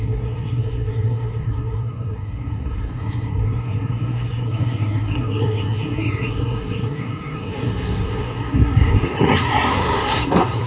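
Brushless electric motor of a Traxxas Mini Maxx RC monster truck, heard faintly, whining up and down in pitch as the truck accelerates and slows. A few knocks come near the end, with one sharp, loud click.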